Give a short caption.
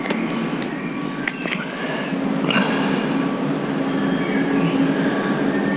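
Steady machine hum, like a fan or air-conditioning unit, with a faint steady tone in it. A few light taps and scrapes come from filler being worked into a hole in a fibreglass hull.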